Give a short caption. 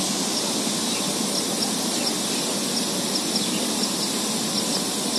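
Steady hiss of many pop-up lawn sprinklers spraying water over grass, with birds chirping over it.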